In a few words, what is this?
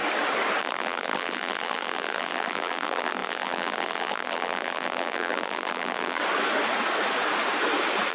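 creek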